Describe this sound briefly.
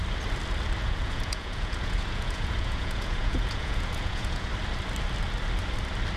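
Wildfire burning through forest timber and undergrowth: steady crackling with scattered pops over a low rumble.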